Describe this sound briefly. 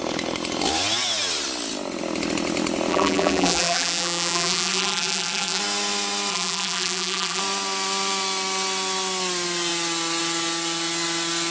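Stihl two-stroke chainsaw cutting lengthwise down the side of a maple log.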